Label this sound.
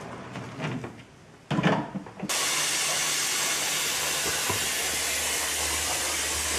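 pouring water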